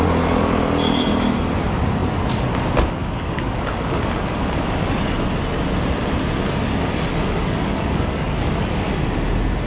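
Street traffic noise with a car engine idling close by in the first two seconds. A car door slams shut about three seconds in, and the traffic noise carries on steadily.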